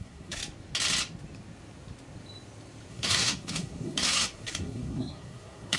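Camera shutter firing in about seven short bursts, four of them loud, over a low wind rumble.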